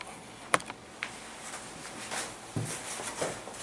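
A few sharp clicks in the first second or so, the loudest about three-quarters of a second in, then soft, irregular rustling and shuffling of someone moving about in a small room.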